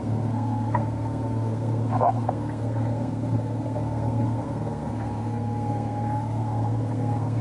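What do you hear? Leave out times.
A fishing boat's engine running steadily at trolling speed.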